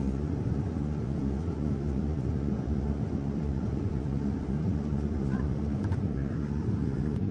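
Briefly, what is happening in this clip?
Steady low rumble of a jet airliner's cabin noise in flight, heard from a passenger seat inside the cabin.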